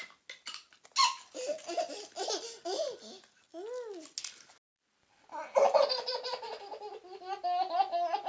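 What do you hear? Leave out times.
Young children laughing: a toddler giggling in repeated bursts with short pauses.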